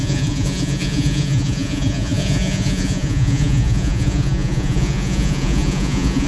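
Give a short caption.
Jeep Cherokee XJ's 4.0 inline-six on a cold start.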